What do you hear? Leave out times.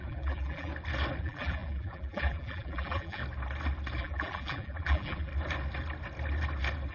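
Wind buffeting the microphone in a steady low rumble, with water rushing and splashing irregularly against a Laser dinghy's hull as it sails through choppy water.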